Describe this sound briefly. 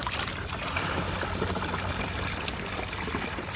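Liquid pesticide mixture poured from a plastic bag into the filler opening of a plastic backpack sprayer tank, a steady trickling and splashing stream.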